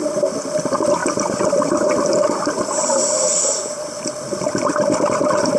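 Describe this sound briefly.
Scuba diver breathing through a regulator, heard underwater: a short hiss on each inhale.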